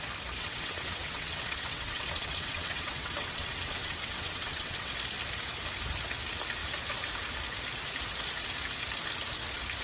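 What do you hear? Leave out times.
Heavy thunderstorm rain falling with a steady hiss.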